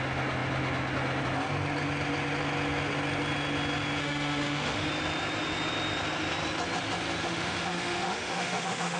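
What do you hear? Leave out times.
Big-rig semi truck's diesel engine at full throttle pulling a weight-transfer sled, running loud and steady, its pitch stepping up a few times as it shifts up through the gears.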